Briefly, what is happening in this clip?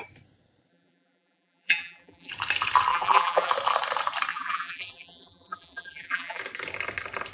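Hot lemon-ginger drink poured from a saucepan through a fine metal mesh strainer into a glass.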